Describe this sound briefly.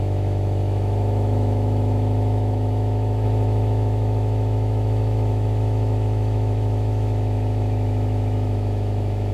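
Cold start of a Subaru Legacy 2.0GT's turbocharged flat-four through an Apexi N1 dual exhaust fitted with Apexi Active Silencer inserts. The starter cranks briefly.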